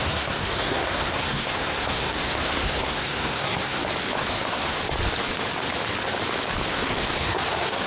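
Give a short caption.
Steady rain, an even hiss dotted with many scattered ticks of individual drops.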